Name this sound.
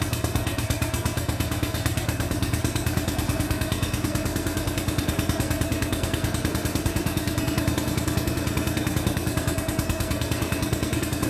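motorcycle engine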